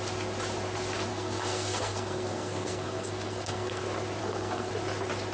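Cloth duster rubbing across a whiteboard as it is wiped clean, with scattered light clicks and taps and a sharper click about three and a half seconds in, then a marker writing on the board near the end. A low steady electrical hum runs underneath.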